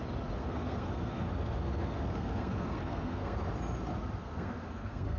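Electric tram running along a city street, a steady low rumble mixed with traffic noise, a little louder near the end.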